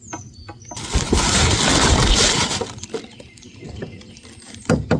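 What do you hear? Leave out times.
Irregular knocks, thunks and rustling as a freshly caught bream is handled in a small fishing boat.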